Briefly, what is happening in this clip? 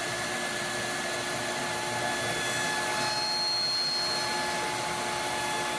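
AVID CNC router spindle driving a Slab Slayer surfacing bit as it face-mills a warped aluminum cylinder head flat. A steady rushing noise carries a constant hum, with higher whine tones that come and go as the bit moves across the head.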